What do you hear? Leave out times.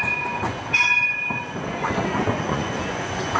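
A GVB Siemens Combino tram rolls through a curve on street track.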